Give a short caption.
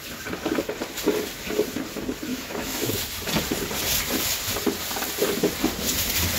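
Dorper sheep feeding at a trough and moving about on straw bedding: irregular light knocks and patter of hooves and muzzles.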